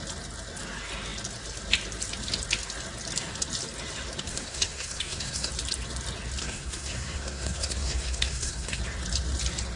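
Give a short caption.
Hand-hot water from a shower-spray sink tap spattering steadily over wet fabric held under it, rinsing away water-soluble stabiliser film.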